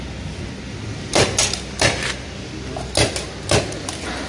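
Mounted paintball marker firing single shots: four sharp pops at uneven intervals, starting about one and a half seconds in, with fainter clicks after some of them.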